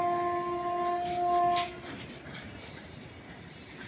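Horn of an approaching Indian Railways electric freight locomotive, one steady blast of about two seconds that then stops. Under it and after it runs the rumble of a passing goods train of tank wagons.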